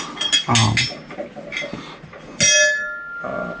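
A single sharp clink of a small hard object, ringing on briefly with several high tones that fade over about a second.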